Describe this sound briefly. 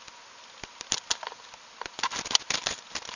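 Hobby nippers snipping small plastic model-kit parts off their runners and trimming them: many sharp, irregular clicks, with plastic pieces tapping on the wooden table.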